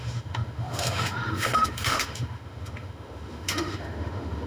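Scattered light metallic clicks and clinks from a motorcycle engine's cam timing sprocket and chain being handled and shifted by hand. About five separate sharp clicks over a faint steady hum.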